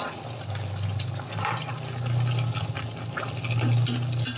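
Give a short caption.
A spoon stirring vegetables in a pan.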